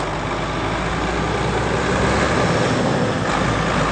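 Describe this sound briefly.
Ford L8000 medium-duty truck driving past on gravel.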